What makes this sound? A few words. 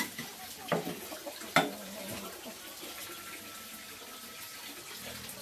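knocking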